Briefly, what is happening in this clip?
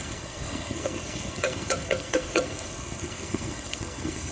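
Small birds singing over a quiet forest background.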